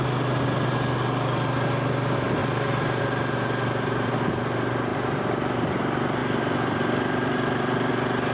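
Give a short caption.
Vehicle engine running steadily at low revs, an even low hum over road noise.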